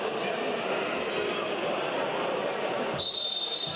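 Crowd chatter echoing in a sports hall. About three seconds in, a referee's whistle gives one sharp blast about a second long, the signal for the kick-off of a futsal match.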